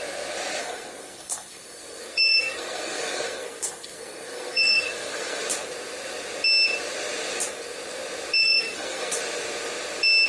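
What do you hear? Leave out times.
Studio monolight firing repeatedly at half power off a battery-and-inverter power pack.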